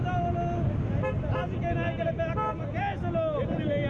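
Street traffic with several vehicle horns sounding in short held blasts, over the mixed voices of a crowd of protesters.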